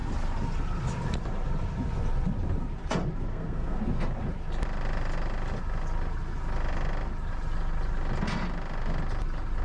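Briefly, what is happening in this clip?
A running engine with loud, steady rumbling noise.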